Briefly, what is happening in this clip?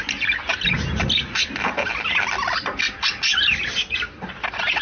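Budgerigars chattering and warbling in a continuous stream of chirps, with louder stretches of fast twittering several times.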